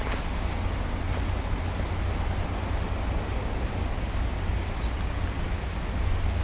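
Small songbirds giving high, thin chip calls, about a dozen short chirps scattered irregularly, over a steady low rumble and background hiss.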